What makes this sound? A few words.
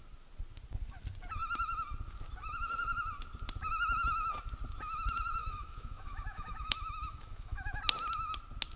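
loon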